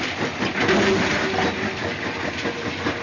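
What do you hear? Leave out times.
Vibrating grizzly feeder running loaded with large stones: continuous loud rattling and clatter of rock shaking over the grizzly bars.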